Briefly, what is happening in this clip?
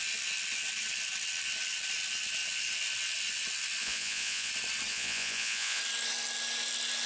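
Electric angle grinder with an abrasive disc running at a steady high whine while grinding a steel scissor blade, the grinding hiss changing as the disc is pressed onto and lifted off the metal.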